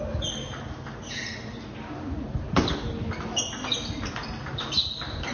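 Table tennis ball clicking off the table and the players' rubber bats in a quick rally of light pocks, with a sharper hit about two and a half seconds in.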